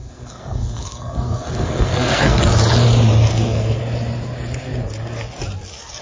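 Moonbike electric snow bike passing close by: a low steady hum from its Bosch electric drive and the hiss of its track and ski on snow, growing louder, peaking about two and a half seconds in, then fading away.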